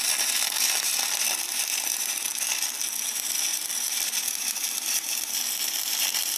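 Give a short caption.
Arc welding.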